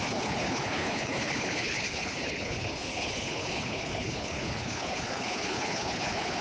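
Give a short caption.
Sea waves breaking and foaming over boulders, a continuous rush that swells and eases in several slow surges.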